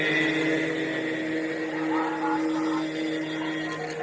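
A single steady note held for nearly four seconds, with faint sounds wavering behind it.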